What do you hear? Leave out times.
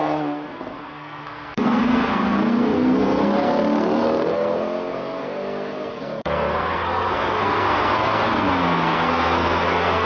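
A series of performance cars, including a Volkswagen Golf, a Mercedes E-Class saloon and a Mitsubishi Lancer Evolution, each accelerating hard past in turn. Their engine notes rise, drop back at each gear change and rise again.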